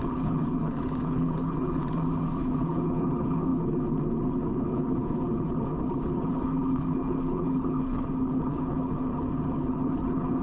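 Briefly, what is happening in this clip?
Harley-Davidson V-twin engine running steadily at highway cruising speed, its pitch holding level, under a constant rush of wind and road noise at the fairing.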